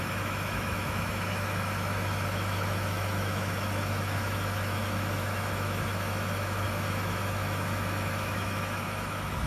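Ten-spindle high-speed coil winding machine running steadily, winding wire onto shaded-pole motor stators: an even mechanical whir over a steady low hum.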